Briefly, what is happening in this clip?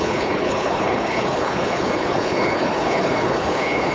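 Steady background din of a busy exhibition hall.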